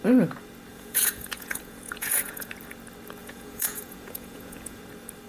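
Close-up eating sounds from a person eating salmon head: a short hummed "mmm" just after the start, then two sucking, slurping noises. About four seconds in comes one sharp click, the loudest sound.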